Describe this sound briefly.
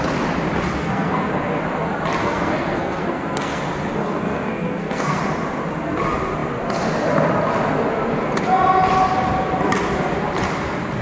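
Wheelchair badminton rally in a reverberant gym hall.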